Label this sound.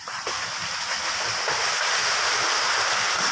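wind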